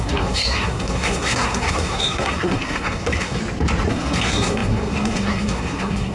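German Shepherd and Malinois puppies milling on concrete: scattered claw clicks and paw scuffles, with a few short high squeaks now and then. There is a louder thump about halfway through, and a low steady hum comes in just after it.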